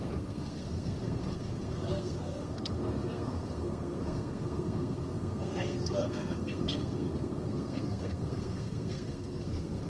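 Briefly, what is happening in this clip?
Car cabin noise while driving: a steady low rumble of engine and tyres heard from inside the car.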